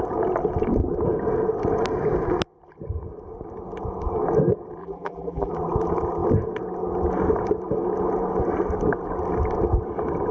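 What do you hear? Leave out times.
Muffled underwater sound from a camera held below the surface: water swishing and thumping against it over a steady droning hum.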